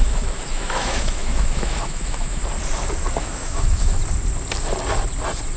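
Steady high-pitched chorus of crickets in the grass, with scattered short rustles and taps of hay and baling twine being handled at a wooden manual baler.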